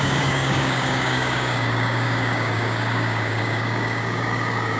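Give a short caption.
Backhoe loader's diesel engine running under load.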